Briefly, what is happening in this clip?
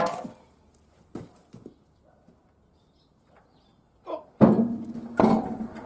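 Yanmar SS11C single-cylinder diesel engine on a walk-behind tractor being hand-cranked: a few metal clanks and knocks as the crank is worked.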